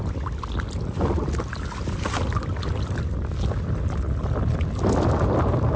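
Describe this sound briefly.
Wind buffeting the microphone.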